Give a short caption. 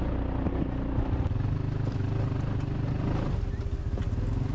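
CFMOTO off-road vehicle's engine running under way.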